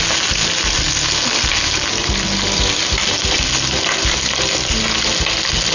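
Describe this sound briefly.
Grass carp tail and bones frying in oil in a stainless steel pot: a steady crackling sizzle with many small pops.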